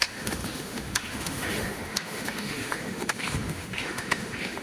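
Roller skis rolling on asphalt with a steady rush, and ski-pole tips clicking sharply against the pavement about two or three times a second as the skiers pole along.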